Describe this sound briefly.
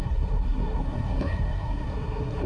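Steady road and engine rumble inside a moving car. Two bursts of radio static cut in and out abruptly over it.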